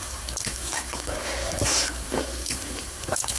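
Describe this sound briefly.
Close-miked chewing and biting of a mouthful of rice and fish in green chilli sambal eaten by hand, with many short crisp crunches and clicks.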